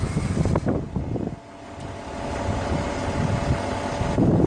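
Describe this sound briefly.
Caterpillar 3306 inline-six turbo diesel of a Kenworth W900B mixer truck running with a low, uneven rumble.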